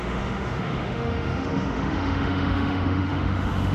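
Distant road traffic: a steady drone of vehicle engines with road noise.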